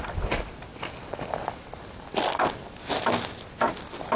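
Footsteps crunching over dry leaves and twigs, uneven at first, then about a step every half second.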